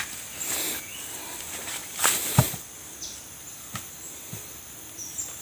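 A few scattered light knocks and thuds from handling cut pieces of a felled coconut trunk and footsteps on forest ground, the loudest thud about two seconds in, over a faint steady forest background.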